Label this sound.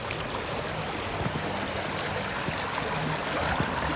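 stream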